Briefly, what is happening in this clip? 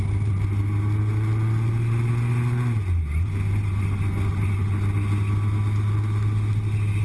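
Yamaha R1's inline-four engine pulling away and shifting up through the gears.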